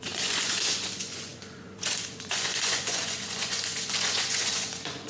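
Clear plastic Lego parts bag crinkling as it is torn open and handled. The two loudest bursts come in the first three seconds, then lighter rustling follows.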